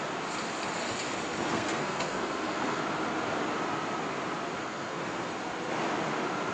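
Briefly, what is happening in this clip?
Loud, steady din of a car-body stamping plant's machinery.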